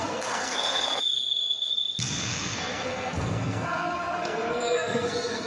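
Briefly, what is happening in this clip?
Players' voices calling out in a large sports hall between volleyball rallies, with a few ball bounces.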